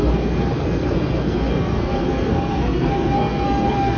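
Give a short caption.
NJ Transit Arrow III electric multiple-unit train departing and rolling past at low speed: a steady rumble of wheels and running gear.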